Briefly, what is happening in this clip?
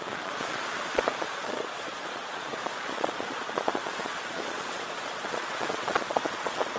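Airflow in paragliding flight buffeting an action camera's microphone: a steady rushing hiss with frequent sharp crackles and knocks from gusts hitting the mic.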